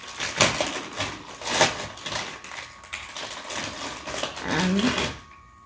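Foil blind-bag packaging being handled and opened by hand: a string of irregular small crinkles and crackles that stops about four and a half seconds in.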